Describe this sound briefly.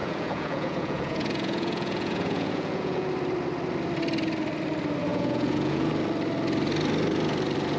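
Go-kart engines running on the track, their pitch rising and falling with the throttle through the corners, with more than one kart heard at once.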